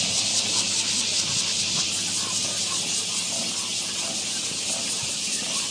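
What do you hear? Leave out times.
Insects, such as cicadas, buzzing in the roadside trees as a steady, high, rapidly pulsing hiss.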